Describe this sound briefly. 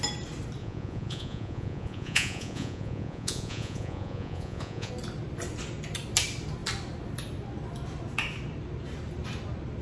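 Snow crab legs being snapped and their shells cracked by hand, heard as scattered sharp cracks and clicks.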